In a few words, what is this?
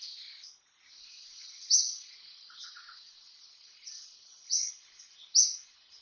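bird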